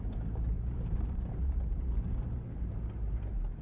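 A 4x4's engine and running gear heard from inside the cabin while it drives over a rough dirt track: a loud, steady low rumble with a few short knocks and rattles from the bumps.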